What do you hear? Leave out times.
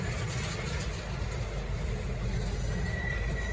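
V/Line passenger carriages rolling past with a steady low rumble.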